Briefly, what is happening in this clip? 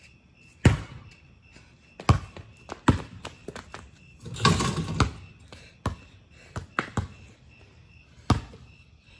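A basketball bouncing on a concrete driveway, single sharp bounces at irregular intervals.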